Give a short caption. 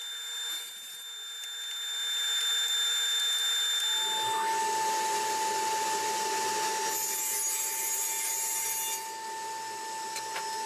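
Table saw running and cutting plywood: a steady whine with the noise of the cut.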